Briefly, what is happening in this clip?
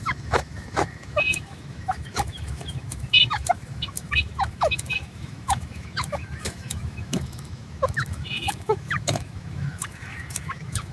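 Grey partridge foraging close up.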